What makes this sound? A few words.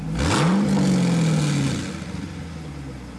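car exhaust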